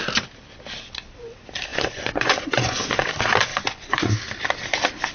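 Sheet of white paper crinkling and rustling in the hands as an origami boat model is folded, its flaps tucked and creased. Short crackles and taps come sparsely at first, then more often from about one and a half seconds in.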